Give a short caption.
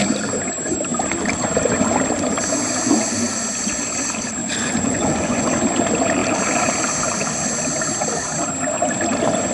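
Scuba diver breathing through a regulator, heard underwater through the camera housing.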